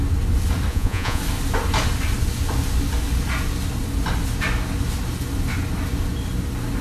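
Wooden spatula stirring sliced red onion around a frying pan, with irregular scrapes and knocks against the pan, over a steady low hum.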